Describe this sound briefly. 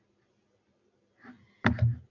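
A few sharp clicks and taps close to the microphone in a quiet small room.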